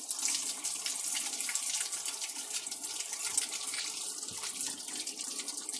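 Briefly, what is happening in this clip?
A macaque splashing water in a stainless steel bowl in a metal kitchen sink, in short irregular spells.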